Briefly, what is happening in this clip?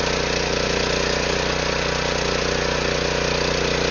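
Walk-behind power tiller's small engine running steadily under load while its rotary tines churn through soil, earthing up the rows.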